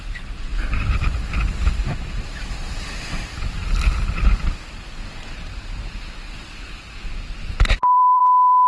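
Wind buffeting the microphone and water rushing past the hull of a Class 40 racing sailboat driving through rough, storm-driven water, rising and falling in gusts. A little past seven seconds in it cuts off abruptly and a steady, single-pitch test-card beep begins.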